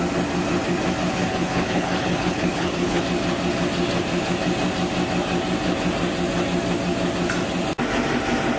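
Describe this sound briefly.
Diesel locomotive engine running steadily at a constant pitch.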